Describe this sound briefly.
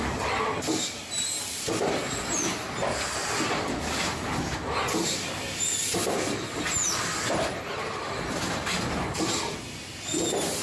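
Automated thermoforming and robotic palletizing line running.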